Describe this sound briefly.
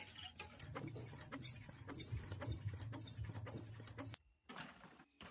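A few clicks from handling a hose fitting.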